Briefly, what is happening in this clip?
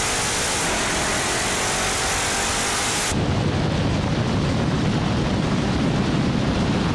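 Loud wind noise on the microphone of a camera mounted outside a car at speed.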